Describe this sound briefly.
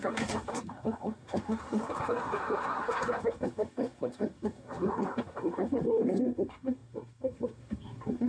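A flock of hens and a rooster clucking: a steady run of quick clucks.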